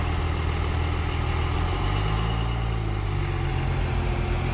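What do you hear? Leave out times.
Drag-racing trucks' engines running loud at the strip, idling and revving.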